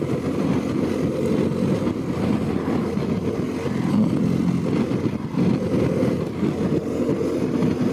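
BMW GS boxer-twin motorcycle under way, its engine running steadily under an even rush of wind and road noise.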